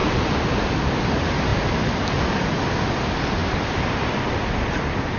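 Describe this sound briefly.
Ocean surf breaking and washing up a sandy beach: a steady, even rush of noise.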